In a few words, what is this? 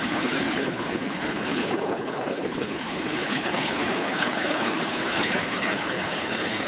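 freight train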